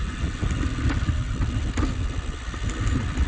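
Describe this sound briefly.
Riding noise from a cyclocross bike racing over dry, rough ground: wind buffeting the microphone, with tyre rumble and scattered rattling knocks as the bike jolts over bumps.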